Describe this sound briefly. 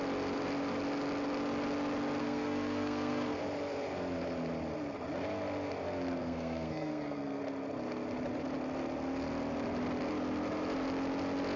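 Formula Vee race car's air-cooled Volkswagen flat-four engine at racing speed, heard from the cockpit and loud throughout.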